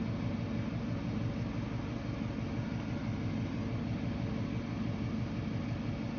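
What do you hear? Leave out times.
1995 GMC Yukon's 5.7-litre V8 idling steadily, heard from behind at the exhaust.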